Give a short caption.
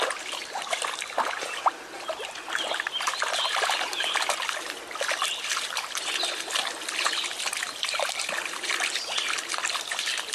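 A dog wading through shallow river water and mud, with many small irregular splashes over steadily trickling water.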